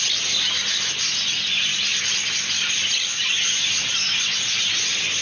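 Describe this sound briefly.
A room full of budgerigars chattering together: a dense, continuous high twittering, with a low steady hum underneath.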